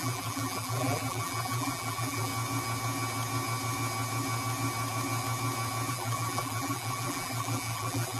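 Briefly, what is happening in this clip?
KitchenAid Artisan stand mixer running steadily, its wire whisk beating cake batter in a stainless steel bowl.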